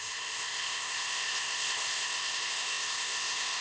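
Bacon sizzling inside a closed Tefal OptiGrill Elite contact grill: a steady hiss that grows slightly louder.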